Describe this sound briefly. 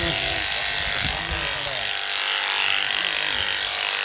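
IIT Delhi-built electric sheep-shearing handpiece running steadily, its comb and cutter clipping through a sheep's fleece with a buzzing hum.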